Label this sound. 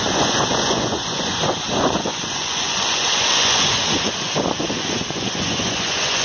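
fountain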